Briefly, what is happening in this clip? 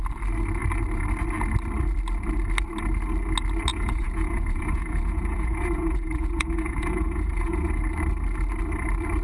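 Steady low rumble of wind and riding noise on a bike-mounted GoPro camera during a mountain-bike ride, with a few brief clicks and rattles.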